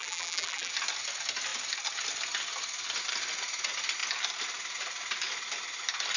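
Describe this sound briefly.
Small plastic LEGO balls clattering and rolling through the chutes and paddle wheel of a LEGO Great Ball Contraption (GBC). It is a constant dense patter of hard plastic-on-plastic clicks.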